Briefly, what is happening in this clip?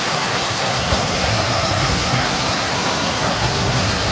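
Wind blowing steadily, an even, unbroken noise.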